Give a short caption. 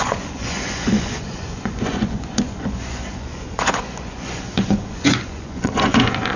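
Hands handling crinkling wrapping material.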